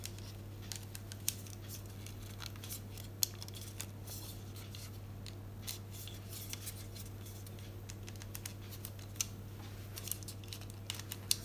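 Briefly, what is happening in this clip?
Irregular clicks and scrapes of a Canon 50mm lens being gripped and twisted against a cheap macro extension tube's bayonet mount and locking catch: the lens is hard to get off, and the lock appears to have a problem.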